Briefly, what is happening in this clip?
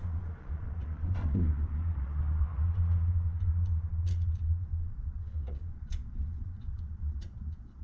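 Scattered clicks, knocks and scraping of gloved hands and parts working inside a car's front wheel well, fitting the front bumper's rubber isolator mount, over a low rumble.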